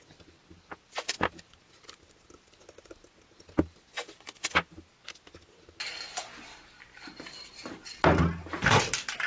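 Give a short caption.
Sandpaper rubbed by hand over the black base coat of a metal helmet.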